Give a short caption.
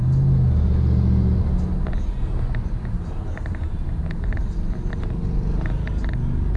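Car driving at highway speed, heard from inside the cabin.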